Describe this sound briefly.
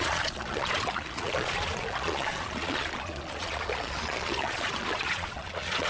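Muddy water sloshing and splashing as a person wades through it, over a steady low rumble.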